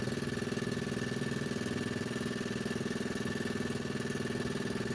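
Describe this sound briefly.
Small boat engine running steadily at an unchanging speed.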